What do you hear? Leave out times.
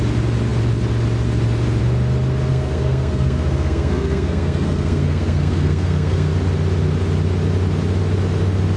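Motorboat engine running steadily at speed over a rushing of water and hull noise.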